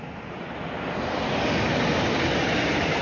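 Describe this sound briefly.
EP07 electric locomotive coupled with an SM42 diesel shunter passing by on the track.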